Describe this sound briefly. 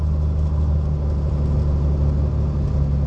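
Cessna 182's piston engine and propeller heard from inside the cockpit during a landing.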